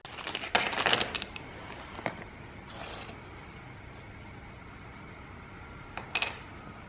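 Thin laser-cut wooden discs clicking and clattering against each other and the workbench as they are handled. There is a cluster of clicks about half a second in, a few single clicks after it, and a sharper pair near the end, with near quiet between.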